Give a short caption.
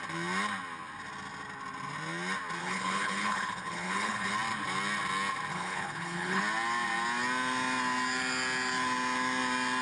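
Snowmobile engine heard from the rider's seat, revved up and down in quick repeated throttle blips.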